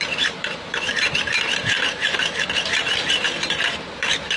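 A spoon stirring yogurt and lemon juice together in a small bowl, scraping against the bowl in quick, irregular strokes, with a brief pause about three and a half seconds in.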